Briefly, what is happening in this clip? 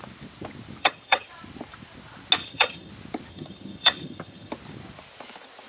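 A caulking mallet striking a caulking iron to drive hemp oakum into an open seam of a wooden boat hull. It lands five sharp knocks, mostly in pairs, with lighter taps between them.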